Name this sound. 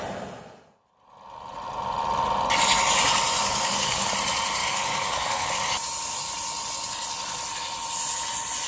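blowtorch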